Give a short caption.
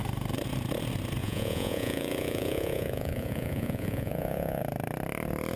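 Yamaha dirt bike engine running close to the rider-mounted camera, its pitch rising and falling as the throttle is worked, with rattling and clatter over the rough sand.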